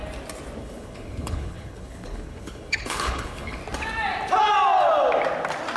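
Badminton rally: sharp racket strikes on a shuttlecock for about three seconds, then players' loud shouts as the point ends, the loudest a long falling cry about five seconds in.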